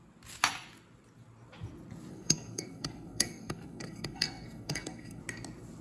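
Metal teaspoon stirring a cappuccino, clinking many times against the side of a ceramic mug from about two seconds in. A brief scrape comes just before half a second in.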